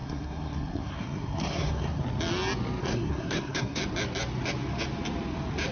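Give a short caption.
Quad and motorbike engines running at riding speed: a Yamaha Blaster's two-stroke single, big-bored to 260cc, ridden up on its back wheels just ahead, with the engine of the camera rider's own machine close to the microphone. Short bursts of hiss break in again and again over the steady low engine note.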